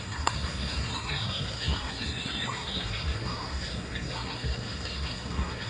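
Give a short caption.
Garden ambience of insects and birds.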